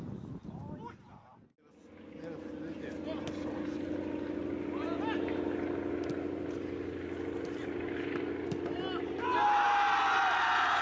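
Outdoor football match sound: a steady low drone with scattered distant voices through most of it. About nine and a half seconds in, it turns to louder shouting from players and spectators as the attack reaches the goal.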